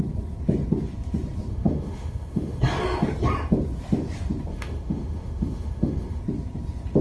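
Marker writing on a whiteboard: a run of soft knocks, about two or three a second, as the marker tip strikes and lifts off the board. A brief, louder noisy sound comes about two and a half seconds in.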